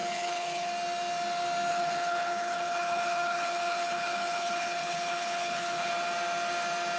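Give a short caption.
Electric power-tool motor running steadily, with a constant whine over a rushing hiss.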